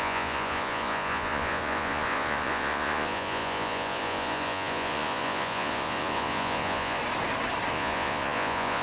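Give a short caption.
Ford 7810 tractor's diesel engine running steadily as the tractor moves slowly forward, with a steady whine over a low rumble.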